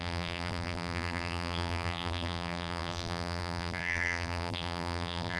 桃米社區工坊, Puli Township, Nantou County - Birds and Traffic Sound
Birds singing, Traffic Sound
Zoom H2n MS+XY